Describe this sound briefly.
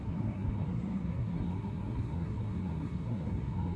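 Steady airliner cabin noise at a window seat: the drone of the engines and rushing air, with a low even hum underneath.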